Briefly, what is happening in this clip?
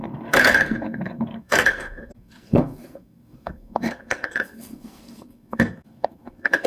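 Glass marbles clicking against a plastic toy truck's bin and rolling along the wavy groove of a beech-wood marble-run track, clacking against one another. Scattered clicks and short rattling runs come first.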